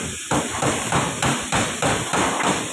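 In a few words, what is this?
hammer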